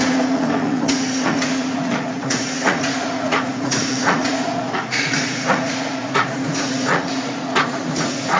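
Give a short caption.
Brine-injection machine for whole chickens running.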